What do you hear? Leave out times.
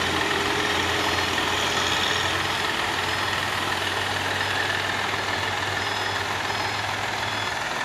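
Heavy truck diesel engines running steadily on a steep hill climb.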